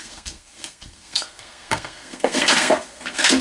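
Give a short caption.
Metal licence plates clinking and scraping against one another as a hand rummages through a wooden crate of them and pulls some out: a string of irregular clatters.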